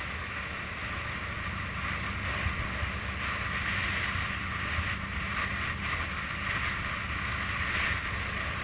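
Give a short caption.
Cruiser motorcycle running at a steady cruising speed, its engine a low steady rumble under loud wind rushing over the microphone.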